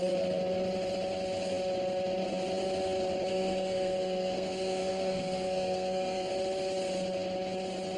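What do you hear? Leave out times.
Crane hoist motor humming steadily while lifting a bathyscaphe on chains.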